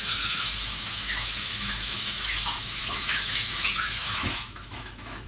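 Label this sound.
water tap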